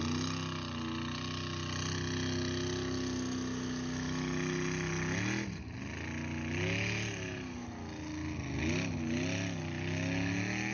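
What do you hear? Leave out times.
Engine of a lifted Chevy pickup held at high revs as it churns through mud. Its pitch drops and climbs again several times as the truck bogs down and the throttle comes back on.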